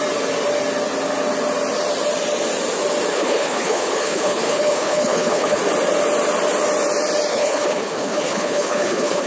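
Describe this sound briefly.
Handheld hair dryer blowing steadily on a client's short hair, a constant rush of air with a steady motor hum.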